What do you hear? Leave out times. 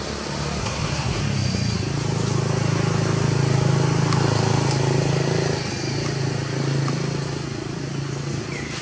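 An engine running steadily with a low hum.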